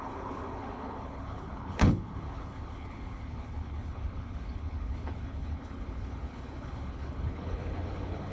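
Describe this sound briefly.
Trunk of a 2019 Chevrolet Impala.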